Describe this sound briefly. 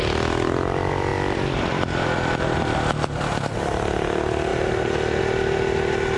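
Tillotson 212 stage-two single-cylinder mini bike engine running loud under way through an aftermarket header pipe.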